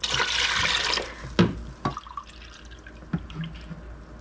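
White vinegar being poured and splashing into a pot of water for about a second, followed by a few light clinks and knocks of the measuring cup and jug.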